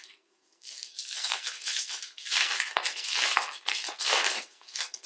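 Plastic trading card pack wrapper crinkling and crumpling in the hands, a dense crackle lasting about four seconds and loudest past the middle.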